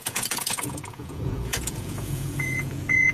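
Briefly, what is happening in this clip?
Mercedes-Benz W212 E-Class restarted from cold: clicks of the key and ignition.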